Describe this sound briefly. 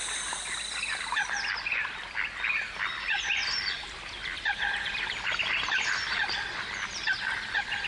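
Wild ambience.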